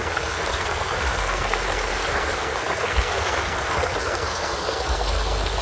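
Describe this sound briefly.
Shallow rocky stream running over stones and through a line of stacked rocks: a steady rush and babble of water.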